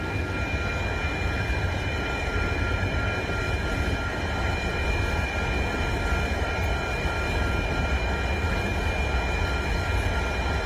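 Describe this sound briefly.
Freight train rolling past: a steady low rumble of the wagons going by, with a steady high-pitched whine above it throughout.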